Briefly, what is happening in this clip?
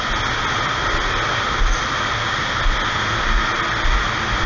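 Paint spray gun hissing as it lays base coat.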